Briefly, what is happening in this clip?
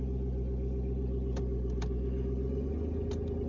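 Twin-turbocharged Coyote 5.0 V8 of a 2014 Mustang heard from inside the cabin, running steadily while driving slowly.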